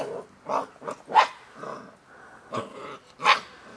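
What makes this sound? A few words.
dog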